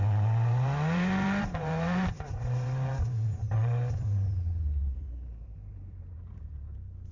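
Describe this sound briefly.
Mitsubishi Lancer Evolution X's turbocharged 2.0-litre four-cylinder engine, tuned to about 500 hp, accelerating hard in the lower gears: its pitch climbs and drops back again and again at gear changes and lifts.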